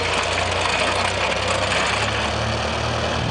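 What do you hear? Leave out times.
Farmall tractor engine running steadily.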